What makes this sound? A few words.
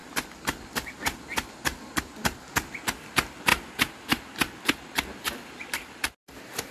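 knife chopping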